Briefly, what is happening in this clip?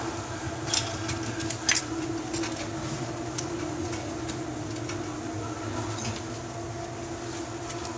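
A steady machine hum runs underneath, with a few light metallic clicks and taps as a chrome-plated sink drain trap and its slip nuts are handled and tightened by hand.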